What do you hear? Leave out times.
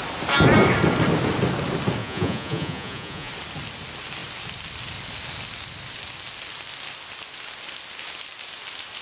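Two heavy rumbling booms.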